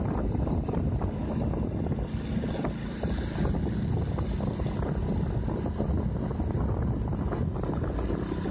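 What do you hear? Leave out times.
Wind buffeting the microphone of a moving vehicle, a steady low roar with vehicle running noise underneath.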